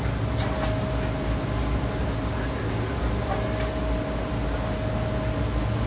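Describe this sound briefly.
Menzi Muck M545X walking excavator's engine running steadily while its boom and bucket move, with a steady whine over the engine sound.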